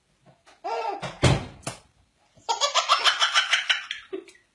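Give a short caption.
A baby laughing hard in a long run of quick giggles, with a man laughing along.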